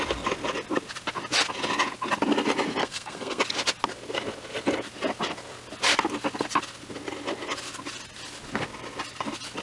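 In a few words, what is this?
chisel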